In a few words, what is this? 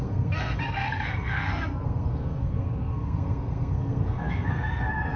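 rooster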